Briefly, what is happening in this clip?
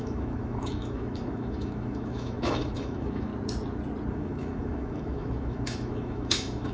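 A person chewing steamed fish eaten by hand, with soft wet mouth sounds and a few sharp clicks.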